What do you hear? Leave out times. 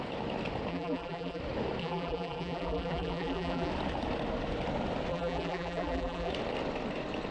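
Steady city street noise of traffic: a continuous even rumble and hiss with no single event standing out.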